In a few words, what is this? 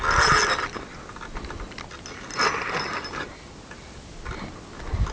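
fishing reel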